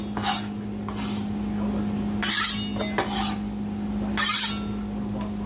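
Chef's knife scraping diced onion across a cutting board and into a stainless steel bowl: a handful of short scrapes a second or two apart, the loudest right at the start, with a small click in the middle.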